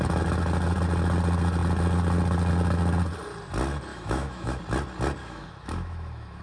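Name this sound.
truck engine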